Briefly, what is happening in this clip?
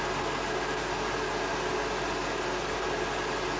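Wall-mounted electric hot-air dryer blowing steadily, a fan rush with a constant motor hum, drying a bird's washed plumage.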